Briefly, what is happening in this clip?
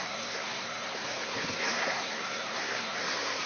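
Muddy floodwater rushing down a swollen river in a steady, churning rush.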